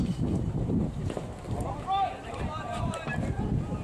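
Wind buffeting the microphone. About two seconds in, a voice on the field calls out.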